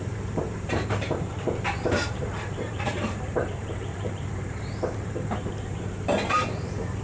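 Scattered clinks and clatters of dishes and cutlery, with a louder clatter about six seconds in.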